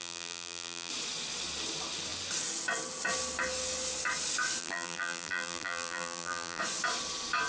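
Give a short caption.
Butter sizzling as it melts and foams on a hot tawa.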